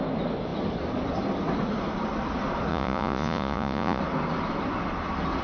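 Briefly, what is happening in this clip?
Miniature railway train running along the track: a steady rumble of wheels on rail.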